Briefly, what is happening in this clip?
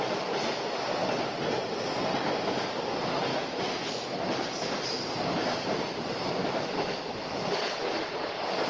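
Freight train container wagons rushing past at speed, with a rapid, irregular clickety-clack of wheels over the rail joints.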